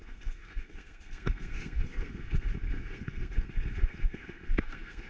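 A dog running over dry fallen leaves, heard from a camera harnessed to its back: rapid thumps of its paws and of the jostling mount, with rustling and crunching leaves. It grows louder about a second in.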